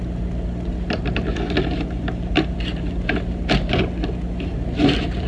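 Light irregular clicks and taps of a makeup brush and plastic eyeshadow palettes being handled on a tabletop, about a dozen over a few seconds.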